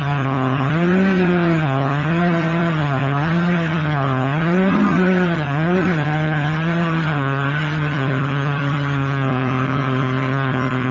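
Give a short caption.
Two-stroke petrol chainsaw mounted in a chainsaw mill, running under load as it rips lengthwise through a log. Its engine pitch dips and recovers again and again as the chain bogs in the cut and picks back up.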